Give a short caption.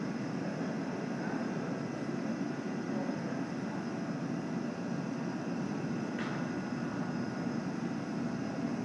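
Steady mechanical drone with several steady humming tones layered over it, unchanging throughout.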